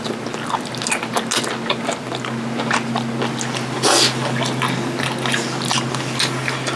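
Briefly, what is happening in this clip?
A person biting and chewing fried chicken wing and Chinese takeout food.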